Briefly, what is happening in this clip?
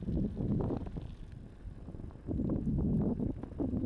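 Wind buffeting the microphone outdoors.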